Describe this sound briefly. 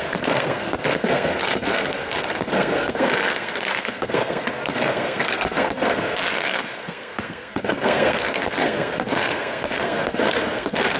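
A 100-shot fireworks cake (Express Train) firing in rapid succession.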